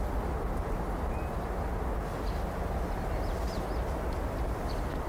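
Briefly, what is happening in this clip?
Outdoor garden ambience: a steady low background rumble with a few faint, short bird chirps scattered through it.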